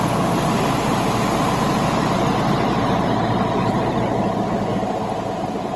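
Cabin noise of a 1946 Cessna 140 in flight, heard from inside the cockpit: its four-cylinder engine and propeller running steadily with wind rush on final approach. The sound drops out for an instant just after the start, and it grows slightly quieter over the second half.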